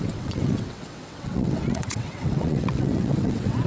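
Horse cantering on grass turf, its dull hoofbeats coming in an uneven patter, with a quick cluster of sharp clicks about halfway through.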